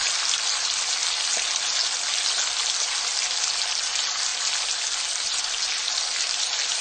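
Bacon sizzling in a pan, a dense steady hiss that starts abruptly and cuts off about six and a half seconds in. It is followed by the quieter, low rumble of a mountain bike rolling along a dirt trail, with a few faint ticks.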